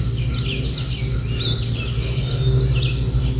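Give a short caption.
Songbirds chirping and trilling continuously in a chorus, with a faint steady low hum underneath.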